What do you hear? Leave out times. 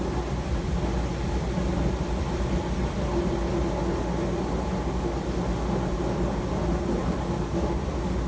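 Steady hiss of rain in a thunderstorm.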